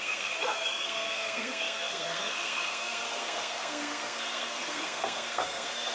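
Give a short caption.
Electric hand mixer switched on and running steadily, its beaters whipping heavy cream and sugar in a glass bowl toward stiff peaks.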